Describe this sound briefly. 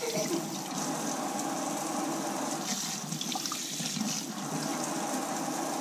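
Kitchen faucet running steadily into a stainless steel sink, the stream splashing over pieces of tuna being rinsed by hand.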